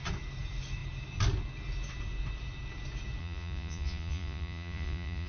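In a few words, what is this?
train horn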